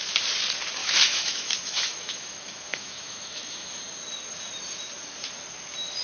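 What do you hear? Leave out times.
Steady high-pitched drone of forest insects.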